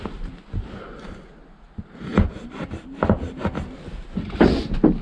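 Wood knocking and rubbing as things are handled in a van's small cargo space: a few separate knocks, a quick run of light taps about three seconds in, and a louder rustling scrape near the end.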